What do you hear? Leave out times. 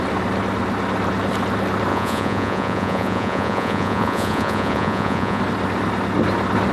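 A small boat's engine running steadily at low speed, a constant drone with a few short dropouts in the audio.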